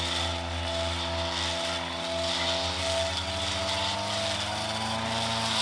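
A small motor running steadily, its pitch rising a little near the end.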